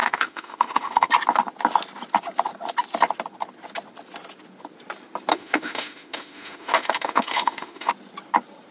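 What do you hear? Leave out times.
Irregular hard-plastic clicks, knocks and rattles of a motorcycle air filter and airbox lid being handled and fitted into place, with one sharp, louder knock late on.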